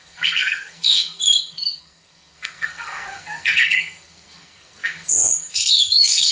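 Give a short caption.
Oriental magpie-robin (kacer) singing loudly and without pause: a run of clear whistled phrases, many sliding down in pitch.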